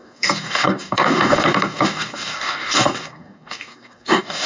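Close handling noise: rustling, scraping and clicking of things being moved right by the microphone, with a sharp knock about three seconds in and a short rustle near the end.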